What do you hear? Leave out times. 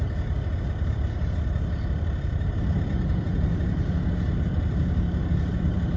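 Steady low engine rumble of an idling semi truck, heard from inside the sleeper cab.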